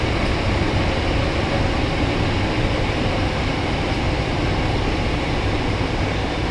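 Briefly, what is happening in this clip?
Nose Electric Railway 1700-series electric train running at speed: a steady rumble of wheels on rail, with a faint whine that drifts slowly in pitch.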